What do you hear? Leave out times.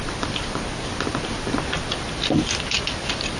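Irregular light clicks and taps of 3D-printed plastic twisty-puzzle pieces and a small screwdriver being handled while the puzzle is put together.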